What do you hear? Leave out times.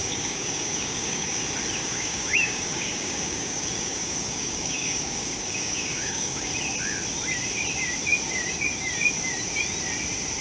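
Outdoor ambience.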